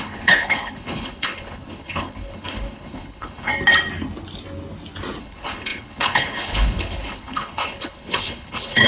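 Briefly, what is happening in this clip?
Fork and spoon clinking and scraping on ceramic plates during a meal, with quieter chewing between the strokes. Scattered strokes throughout.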